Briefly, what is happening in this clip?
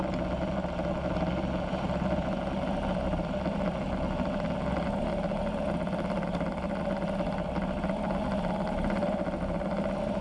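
Polini 250 two-stroke engine of a weight-shift trike ultralight running steadily at cruise power in flight, its propeller turning, with wind noise over it.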